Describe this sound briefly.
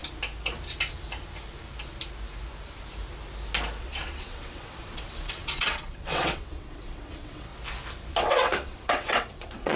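Steel parts and hand tools clinking and clattering on a steel workbench and bench vise, with irregular knocks and a quick run of small hammer strikes.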